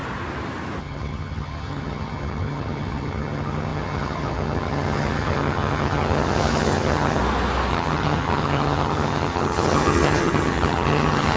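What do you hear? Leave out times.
Road traffic passing on a city street: the sound swells and fades as vehicles go by.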